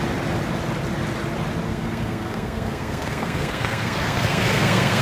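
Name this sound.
surf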